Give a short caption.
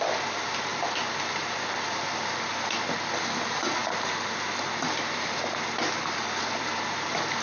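A wooden spoon stirring chunks of butternut squash and chicken in a stainless steel curry pot, with irregular knocks and scrapes against the pan over a steady hiss.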